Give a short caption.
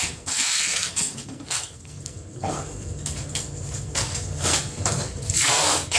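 Irregular rustling and scraping in bursts during the first two-thirds, the kind of noise made by handling plastic packing, over a steady low hum and a thin high whine.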